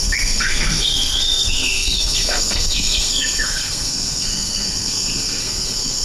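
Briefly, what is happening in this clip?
Forest ambience: a steady high drone of insects with birds chirping and calling.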